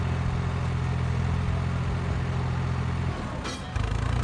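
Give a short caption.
Steady engine drone with a deep hum, for the toy tractor.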